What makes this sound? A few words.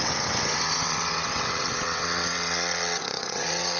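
small engine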